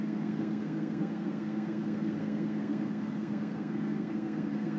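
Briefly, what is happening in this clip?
Boeing 747-400 jet engines and airflow heard from inside the cabin in flight after takeoff: a steady, unchanging drone with a low hum.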